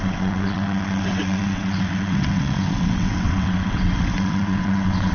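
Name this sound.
ultralight aircraft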